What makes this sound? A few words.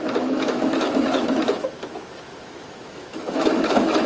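sewing machine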